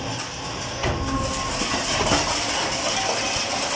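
Vezzani steel conveyor running, a steady mechanical clatter of steel pans and chain, with a few sharper metal knocks from the scrap metal it carries.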